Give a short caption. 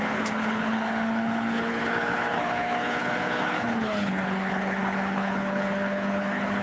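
Peugeot 106 race car's four-cylinder engine heard from inside the cabin, running hard under load.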